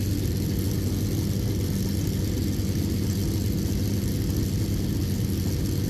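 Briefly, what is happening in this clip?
A race car engine idling steadily.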